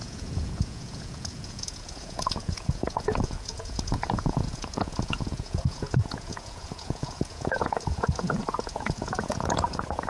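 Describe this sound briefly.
Underwater audio from a spearfishing camera.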